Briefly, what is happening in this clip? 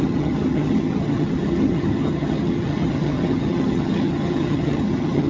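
Steady cabin noise inside a Boeing 737-800 heard from a passenger seat: a dense low rumble of engines and airflow, with a faint steady whine above it.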